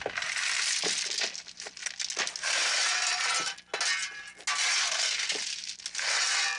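Gravel and loose stones crunching and clinking in irregular bursts, as if disturbed by something moving through or digging in them.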